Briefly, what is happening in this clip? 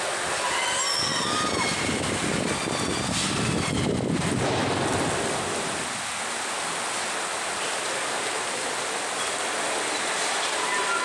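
Heavy rain mixed with hail falling steadily, an even hiss.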